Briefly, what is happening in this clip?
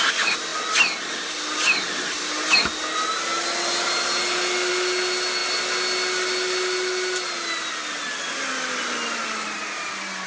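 1984 MD Model B2 central vacuum power unit running with a loud motor whine, suction at its top inlet. Its pitch shifts as the inlet is covered and uncovered by hand.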